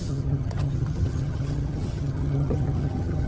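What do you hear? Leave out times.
Cabin sound of a Lorinser-tuned Mercedes S600, twin-turbo V12, driving on a snowy road: steady low engine and tyre rumble.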